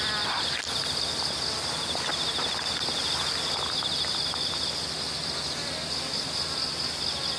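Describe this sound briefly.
Steady high-pitched trilling of insects.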